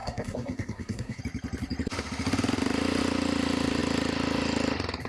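Automatic ATV's engine idling with an even putter, then revved up about one and a half seconds in as the quad pulls forward. It holds a steady higher note for about three seconds, then drops back to idle near the end.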